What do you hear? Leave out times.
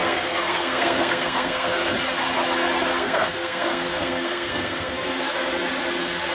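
Pressure washer running, its pump motor humming steadily while the jet of water sprays the underside of a steel mower deck.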